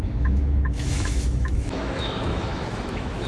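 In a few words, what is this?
turn signal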